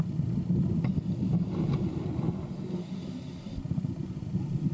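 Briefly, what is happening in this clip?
Muffled low rumble of underwater noise picked up through a home-made underwater camera housing, with a few scattered clicks.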